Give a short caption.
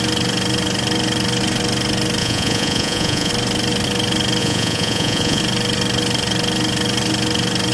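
Film projector running: a steady mechanical whir and clatter with a constant high whine, unchanged throughout.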